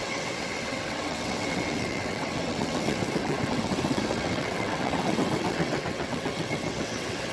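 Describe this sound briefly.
Long Island Rail Road electric multiple-unit trains moving through the station.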